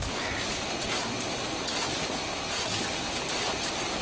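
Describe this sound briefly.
A long-reach manual pole pruner worked among tree branches: irregular sharp clicks and snaps over a steady hiss.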